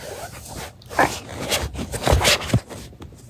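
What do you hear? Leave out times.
Candy and wrappers rustling and clicking in a plastic bowl.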